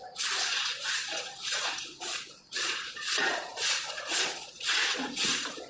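Repeated scraping strokes of a shovel and a broom gathering dry leaves and debris on a concrete road, about two strokes a second.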